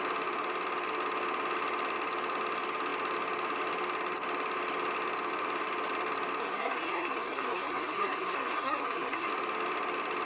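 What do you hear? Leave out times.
Film projector running steadily, its motor and film mechanism making an even, unchanging whirr and clatter.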